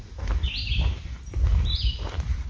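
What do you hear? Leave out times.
Footsteps on a dirt forest trail at a steady walking pace, with a songbird singing several short chirping phrases in the background.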